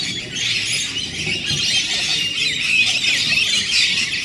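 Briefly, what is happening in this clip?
A flock of rainbow lorikeets screeching and chattering together, a dense, continuous din of shrill calls.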